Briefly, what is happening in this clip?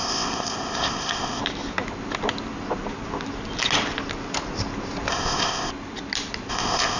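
Small clicks and crackles of fingers peeling the backing sticker off the adhesive strip along the bottom edge of an iMac's chassis.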